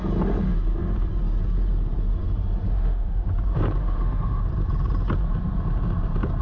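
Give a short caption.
Onboard sound of a Division 1 superkart's 250cc twin-cylinder two-stroke engine under way.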